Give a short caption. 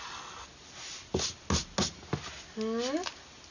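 Irregular sharp taps and clicks with rustling, from objects being handled on a desk.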